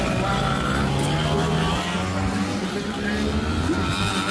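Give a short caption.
Two-stroke Vespa scooter engines revving on the throttle, their pitch rising and falling.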